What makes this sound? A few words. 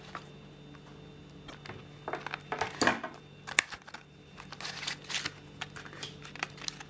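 plastic bag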